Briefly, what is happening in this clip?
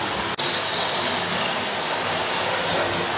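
Model trains running on the layout: a steady whirr and rattle of small electric motors and wheels on the track.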